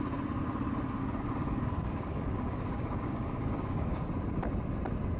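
Motorcycle engine running steadily while riding along. Near the end, four sharp clicks come about half a second apart.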